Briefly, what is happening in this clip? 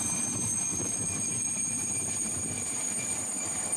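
Mil Mi-2 helicopter lifting off and climbing away, its twin turboshaft engines giving a high steady whine over the rush of the main rotor.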